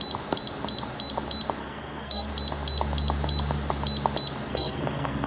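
Key beeps from an iCarsoft i930 handheld diagnostic scanner as its arrow button is pressed again and again to scroll through a menu: short, high-pitched beeps at about three a second, with two brief pauses in the run.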